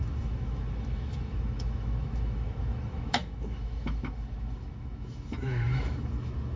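Light metallic ticks and clicks of hands working a parking-brake cable held with locking pliers, with one sharp click about halfway through, over a steady low hum.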